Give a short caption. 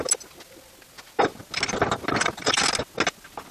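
Irregular clatter of knocks and metallic clinks as the clamp stops of a steel hive-assembly jig are moved to new holes and a pine hive box is shifted about in it.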